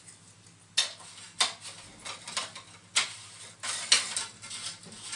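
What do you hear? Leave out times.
Irregular clicks, taps and knocks of hard plastic parts being handled and fitted at a toilet cistern's outlet while a Fluidmaster flush valve is installed.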